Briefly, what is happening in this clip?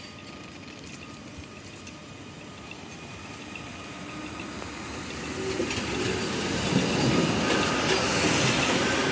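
Old articulated tram approaching and passing close by, its wheels rumbling and clacking on the rails with a thin steady whine.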